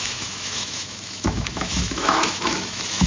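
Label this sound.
produce bag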